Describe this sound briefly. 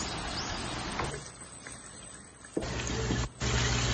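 Dough pastries frying in hot oil in a pan: the oil sizzles steadily with scattered crackling pops.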